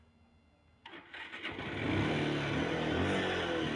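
Bajaj Pulsar 150's single-cylinder engine being started on the electric starter: it catches about a second in, revs up once and drops back toward idle. It starts readily, which the seller takes as a sign the battery and starting are in good order.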